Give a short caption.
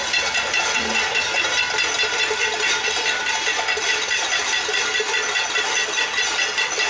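Cacerolazo: many people banging pots and pans at once, a dense, continuous clatter of quick metallic strikes with a ringing tone.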